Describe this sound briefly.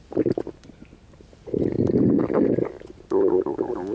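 Stomach rumbling and gurgling in three bursts.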